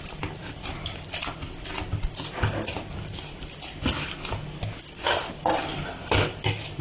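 Naan dough being kneaded by hand in a steel bowl: soft, irregular pressing and slapping sounds, with a few sharper knocks in the second half.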